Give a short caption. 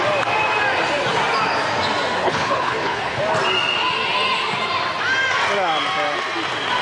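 Busy volleyball gym: many overlapping voices of players and spectators, with volleyballs being hit and bouncing on the court floor. Short high-pitched tones sound now and then over the din.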